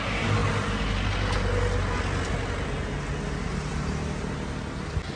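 Road traffic: a motor vehicle's engine hum and tyre rush passing close by on the highway, swelling in the first couple of seconds and then slowly fading.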